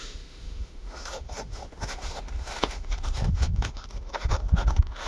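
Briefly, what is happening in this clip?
A cat chewing and eating food: an irregular run of quick clicks and scraping sounds.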